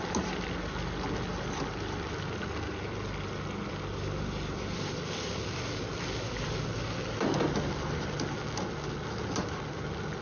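Metal mesh spider strainer clinking against a pasta pot and frying pan as cooked penne is lifted into the sauce and the pan is tossed. The loudest is a single ringing clank about seven and a half seconds in, heard over a steady low rumble.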